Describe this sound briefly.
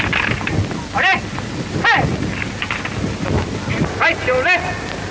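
Men's voices shouting drill commands amid scattered knocks.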